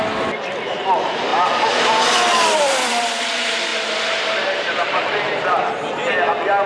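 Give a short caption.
Formula 1 cars' turbocharged V6 hybrid engines passing close by several times, their engine notes dropping in steps as the cars brake and downshift, with short rises as they accelerate away.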